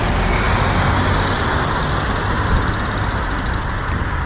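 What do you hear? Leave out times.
Road traffic on a city street: a vehicle drives past.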